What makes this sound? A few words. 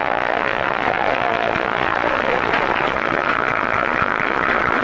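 applause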